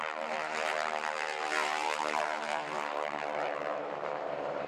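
Two Boeing Stearman biplanes flying past in formation, their radial engines and propellers making a steady, even drone that is loudest around the middle.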